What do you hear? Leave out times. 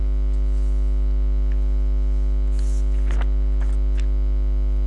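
Steady electrical mains hum, with a few faint brief ticks.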